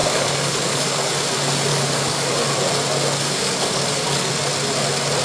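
Meccano model side-rod stationary engine running, driven by an electric motor: a steady mechanical whirr and hum over the general noise of an exhibition hall.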